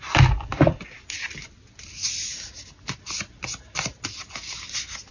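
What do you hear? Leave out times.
Paper being handled and cut to make a thumb notch in a booklet page.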